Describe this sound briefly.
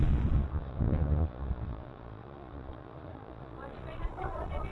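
Indistinct people's voices talking.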